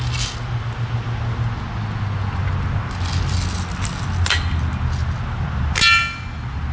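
Umarex Steel Storm CO2 BB pistol shooting at a body armor plate: a sharp snap a little past the middle, then about a second and a half later a louder hit that leaves the plate ringing with a metallic clang.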